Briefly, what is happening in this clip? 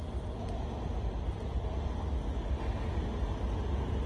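New York City subway train rumbling through the station.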